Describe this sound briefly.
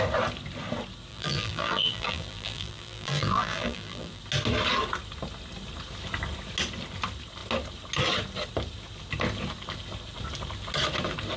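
Stirring stew in aluminium cooking pots: the spoon knocks and scrapes against the metal sides many times at an irregular pace, over a steady sizzle of frying.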